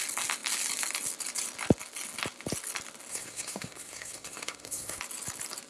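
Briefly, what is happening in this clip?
Gasless flux-core MIG arc from a YesWelder YWM-200 crackling and sputtering steadily as it lays a bead on thin-wall galvanized steel tubing, with scattered sharp pops.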